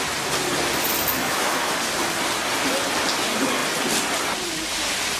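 Steady hiss of rain, with faint voices in the background.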